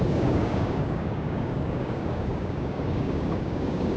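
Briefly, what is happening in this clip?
Sea surf breaking and washing over shoreline rocks, with wind rumbling on the microphone.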